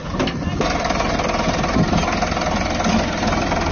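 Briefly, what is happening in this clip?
Sonalika DI RX tractor's three-cylinder diesel engine working under load as it pulls a fully loaded trolley through soft mud.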